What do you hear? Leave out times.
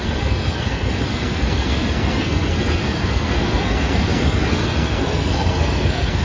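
Florida East Coast Railway freight train's rock hopper cars rolling past on the rails: a steady, loud rumble of wheels with a faint high-pitched wheel squeal.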